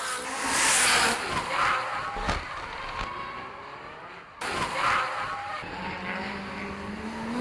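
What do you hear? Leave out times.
Drift cars sliding under power: engines at high revs rising and falling in pitch as the throttle is worked, over loud tyre squeal. There are several passes, with abrupt cuts between them.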